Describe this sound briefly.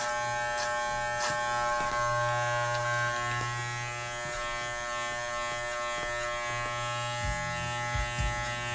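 Corded electric pet clipper running with a steady buzz while clipping a miniature schnauzer's coat.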